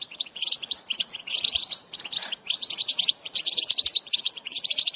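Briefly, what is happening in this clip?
European goldfinch singing: a fast, continuous stream of high twittering and chirping notes.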